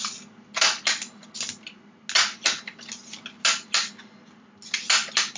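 Scissors snipping: about a dozen short, sharp snips, often in quick pairs, over a faint steady hum.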